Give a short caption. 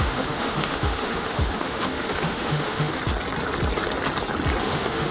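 Brown stew sauce with fish and vegetables simmering in a frying pan, bubbling steadily as it cooks down.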